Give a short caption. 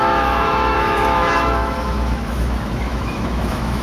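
Locomotive air horn blowing a crossing warning.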